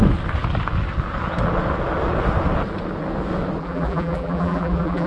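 Wind buffeting the camera microphone on a moving fat bike, over the rumble of its knobbly fat tyres rolling on tarmac.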